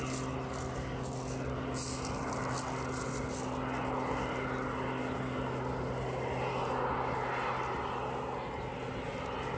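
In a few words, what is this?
airplane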